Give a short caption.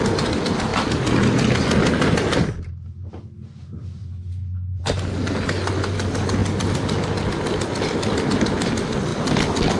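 A Lego train running on its track.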